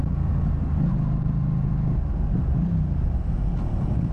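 Yamaha motorcycle engine running as the bike rides, a steady drone with wind rushing over the helmet microphone; the engine note drops about two seconds in and picks up again near three seconds.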